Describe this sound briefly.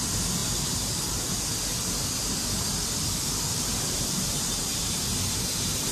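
Abrasive belts of an automatic inner-and-outer sanding machine rubbing on a spinning stainless steel barrel.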